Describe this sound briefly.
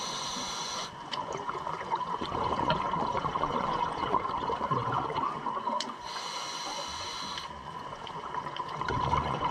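Scuba diver breathing underwater through a regulator.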